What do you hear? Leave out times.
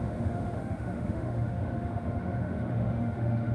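SNCF BB 26075, a BB 26000-class electric locomotive, running light at low speed toward the platform. Its hum and steady tones grow louder as it comes nearer.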